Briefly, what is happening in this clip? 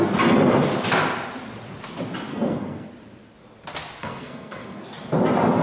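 A door opening and shutting.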